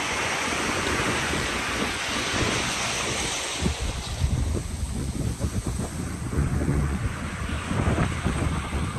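Sea surf washing up a beach: a steady hissing rush of foam and water, which eases about three and a half seconds in to lower, uneven rumbling gusts of wind on the microphone.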